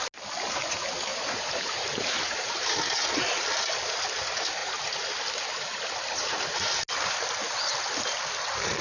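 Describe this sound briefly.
Shallow stream running steadily, with a few short sips and slurps of coconut water drunk from a young coconut.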